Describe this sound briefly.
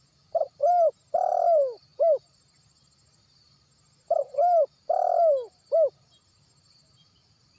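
Spotted dove cooing.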